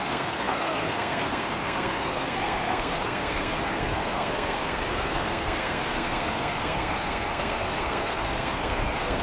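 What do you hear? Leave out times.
Heavy rain falling steadily onto puddled, waterlogged ground, an unbroken hiss.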